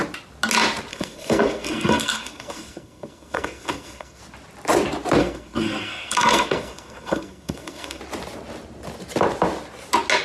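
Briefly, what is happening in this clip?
Scissors slitting the packing tape on a cardboard box.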